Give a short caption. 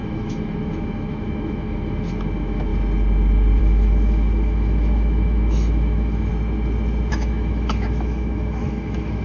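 Boeing 737 MAX 9 cabin noise while taxiing.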